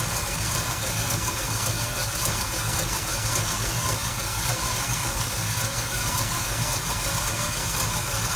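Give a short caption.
A 1974 Chevrolet C10's small-block V8 idling steadily just after starting, running on a newly replaced fuel pump.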